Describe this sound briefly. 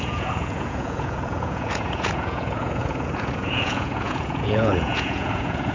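Steady low rumble of outdoor background noise.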